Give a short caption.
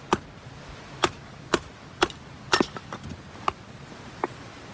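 Kindling being split on a wooden stump with a hatchet knocked through the wood by a wooden baton.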